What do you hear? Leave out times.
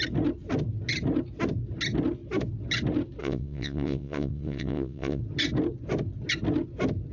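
Windshield wipers sweeping across wet glass, heard from inside the car.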